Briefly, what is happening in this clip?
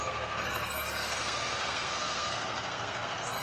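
Front-loader garbage truck with a compressed-natural-gas engine driving slowly.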